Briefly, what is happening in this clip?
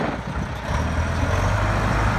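John Deere 210LE skip loader's engine running under load as the loader bucket is raised and the machine is driven.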